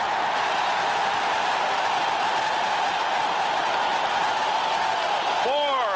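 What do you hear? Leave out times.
Steady roar of a football stadium crowd after a fumble.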